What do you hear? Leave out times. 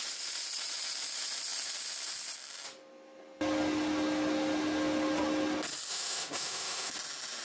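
Electric arc welding: a steady crackling, sizzling arc that is stopped and restarted several times with short pauses between runs.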